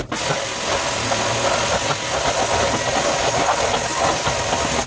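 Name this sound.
power tool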